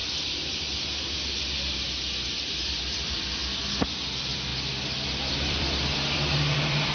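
A dense chorus of small birds chirping and chattering in trees, a steady high twittering mass of calls. Under it runs the low hum of a vehicle engine, louder near the end, and a single sharp click sounds about halfway through.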